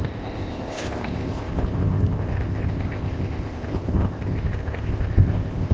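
Low, uneven rumble of wind buffeting the microphone outdoors, growing slightly louder toward the end.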